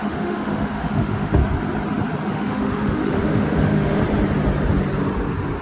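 1970s Electrohome 20-inch box fan (model 652-1-C) running: a steady rush of air from the spinning blades, with a low motor hum underneath.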